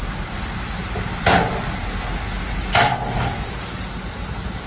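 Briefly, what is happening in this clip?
Heavy diesel earthmoving machinery running steadily under load.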